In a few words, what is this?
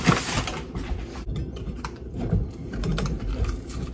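flour bag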